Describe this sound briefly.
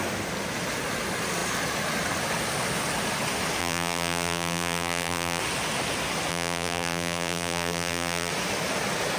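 Steady rushing of a shallow forest stream tumbling over small sandstone steps and rocks.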